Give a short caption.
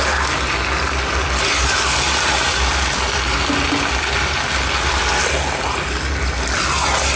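Bow-tie pasta in a thick creamy tomato sauce being stirred and turned with a spatula in a nonstick pan.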